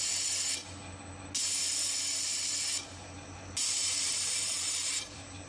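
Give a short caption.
Automatic fiber laser welder welding ring-shaped seal welds on a stainless steel pillow plate.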